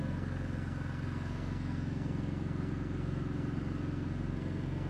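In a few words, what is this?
engine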